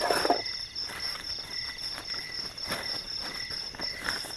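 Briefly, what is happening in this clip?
Night insects chirring steadily in forest undergrowth.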